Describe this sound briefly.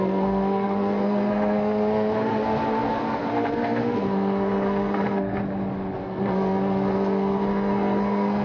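Rally car engine heard from inside the caged cabin, running hard at high revs.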